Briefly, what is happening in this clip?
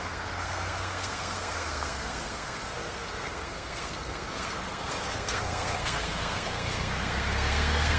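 Cars driving past on a flooded, rain-soaked road, their tyres hissing and splashing through the standing water along the kerb.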